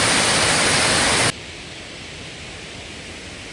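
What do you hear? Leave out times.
Waterfall pouring from a pond: a loud, steady rush of falling water.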